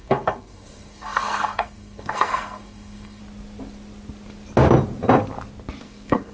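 Kitchen utensils and a mixing bowl being handled on a worktop: a few sharp knocks and clinks, the loudest about four and a half seconds in, with a couple of short rustling scrapes between them. A faint steady hum sits underneath.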